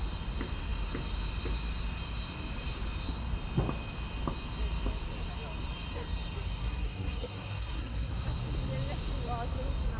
Central Area, Cluj-Napoca, Rumänien - Cluj, Piata Unini, construction of a scating rink
At the Piata Unini. The sound of the construction of a wooden platform for the winter scating rink reverbing on the big central square.
international city scapes - topographic field recordings and social ambiences